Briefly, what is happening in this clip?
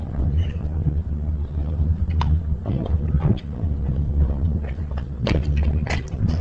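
Wind rumbling on the microphone.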